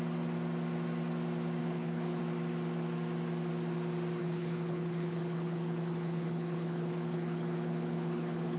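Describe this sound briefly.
RAF 2000 GTX SE gyroplane's engine and propeller droning steadily in cruise flight, heard from the cockpit.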